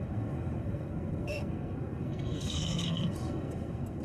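Steady low road rumble of a vehicle travelling on a highway, with a short higher-pitched sound about one and a half seconds in and another, longer one near three seconds.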